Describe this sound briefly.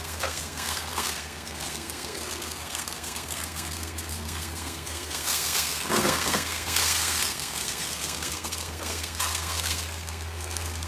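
Loose plastic disposable gloves crinkling while a gloved fingertip rubs metallic wax paste onto a painted base, a soft irregular rustle that comes louder in spells, over a steady low hum.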